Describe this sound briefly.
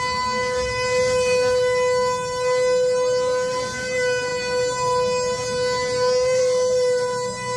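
Wooden ox-cart axle singing: a steady, unbroken drone from the axle turning in its wooden bearings, with fainter wavering tones beneath it.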